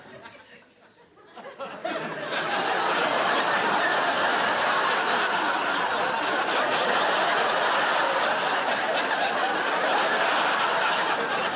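Studio audience laughing: quiet briefly near the start, then sustained loud laughter from about one and a half seconds in, easing a little near the end.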